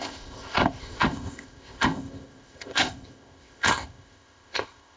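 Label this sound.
hammer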